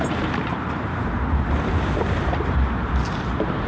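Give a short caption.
Wooden chicken tractor being dragged across grass: a steady scraping, rustling noise with scattered knocks from the frame.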